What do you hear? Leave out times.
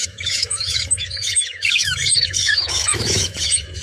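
Budgerigars chirping and squawking in short, high, rapid calls.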